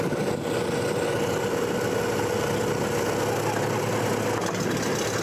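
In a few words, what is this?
aircraft engine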